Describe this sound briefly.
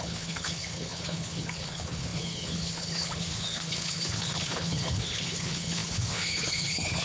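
Water lapping and trickling among floating water hyacinth, with scattered small clicks and a steady low hum underneath.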